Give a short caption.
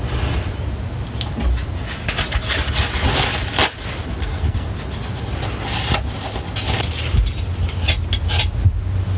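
Metal palette knife scraping and spreading oil paint across a marble slab in repeated strokes.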